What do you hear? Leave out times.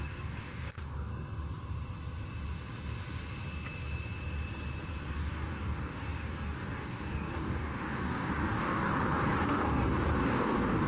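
Airbus A320's jet engines running at low taxi power as the airliner taxis past.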